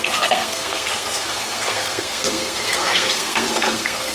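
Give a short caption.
Eggplant slices sizzling and crackling in hot oil as a wire skimmer scoops them out of the pan, with a few short knocks of the skimmer against the pan.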